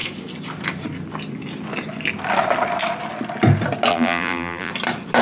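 Plastic drinking straw pushed down through the lid of a fast-food cup, squeaking against the plastic for about a second, amid small clicks and crackles of the cup and lid. There are two sharper knocks, one past the middle and one near the end.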